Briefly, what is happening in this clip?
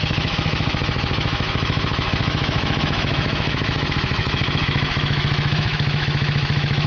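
2008 Hi-Bird QH200ST ATV's four-stroke engine idling steadily.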